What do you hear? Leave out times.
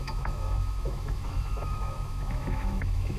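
Steady low rumble aboard a small outboard-powered fishing boat at sea, with scattered sharp clicks and knocks from gear on deck and a faint wavering high whine.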